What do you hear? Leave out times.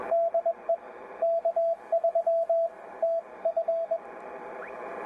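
SBE SB-36 HF transceiver's receiver tuned across the 40-metre band, its speaker giving steady band hiss with whistling tones that glide up and down as the dial passes stations.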